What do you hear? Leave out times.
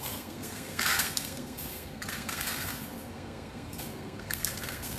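Several short rustling and clattering sounds of equipment being handled, over a steady low room hum.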